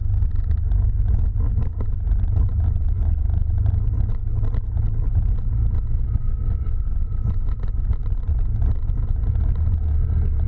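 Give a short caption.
Quad bike (ATV) engine running as it is driven along a snowy forest track, heard as a heavy low rumble from the mounted camera's microphone.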